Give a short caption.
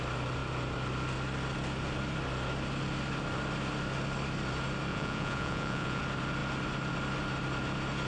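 Four-wheeler (ATV) engine running at an even speed while riding, a steady low drone with a thin whine above it and no revving up or down.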